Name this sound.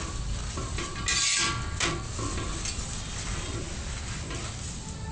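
frying oil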